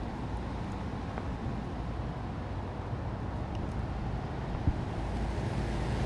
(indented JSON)
{
  "title": "Lime Street, Newcastle upon Tyne, UK - Lime Street",
  "date": "2019-10-13 15:28:00",
  "description": "Walking Festival of Sound\n13 October 2019\nBus, Car and train sound outside Cluny Bar",
  "latitude": "54.98",
  "longitude": "-1.59",
  "altitude": "15",
  "timezone": "Europe/London"
}